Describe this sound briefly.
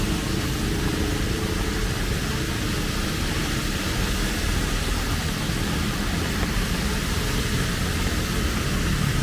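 Traffic on a rain-soaked city street: a steady hiss of rain and wet tyres.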